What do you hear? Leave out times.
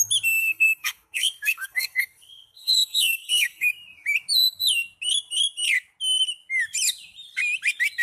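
Oriental magpie-robin singing: a fast, varied run of sharp whistles, chirps and quick trills in phrases broken by short pauses.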